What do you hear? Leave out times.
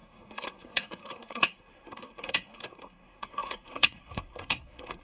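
Socket ratchet clicking in quick, uneven runs as it backs out the nuts holding the porcelain bowl to the plastic base of a Thetford Style II RV toilet; the nuts come out slowly because they are threaded into plastic.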